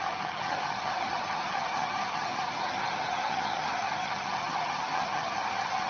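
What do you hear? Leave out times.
Handheld hair dryer running steadily, blowing air on wet chalk paste to dry it, with an even motor whine.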